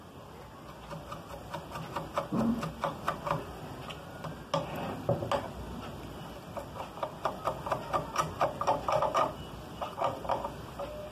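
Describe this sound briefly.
Irregular small metal clicks and ticks of a screwdriver working the screws and nuts of a sewing machine's round hook plate, with metal parts clinking as it is seated and tightened.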